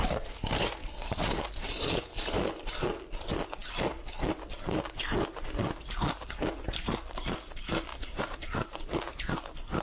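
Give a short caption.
Ice being bitten and chewed.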